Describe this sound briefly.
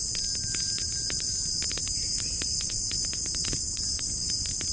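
Steady high-pitched chirring of crickets at night, with many scattered sharp clicks over it.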